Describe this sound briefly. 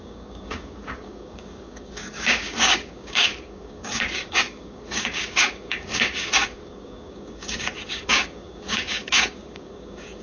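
Hand food preparation in a kitchen: scattered scrapes and small clicks.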